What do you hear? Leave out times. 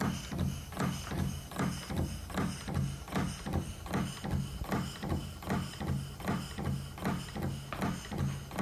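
Model Stuart beam steam engine running steadily.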